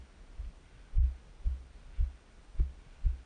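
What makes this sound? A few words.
camera handling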